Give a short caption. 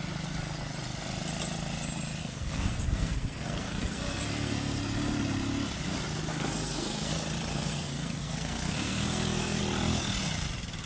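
Small quad (ATV) engine running and revving as it is ridden over dirt, its pitch shifting up and down with the throttle.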